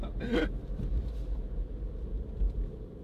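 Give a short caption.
Steady low road and tyre rumble inside the cabin of a moving MINI Cooper SE electric car, with no engine note.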